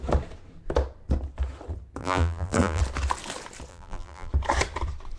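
Hands unpacking a sealed box of trading cards: cardboard and clear plastic wrapping rustling and crinkling, with a quick run of sharp clicks and knocks, the loudest about halfway through.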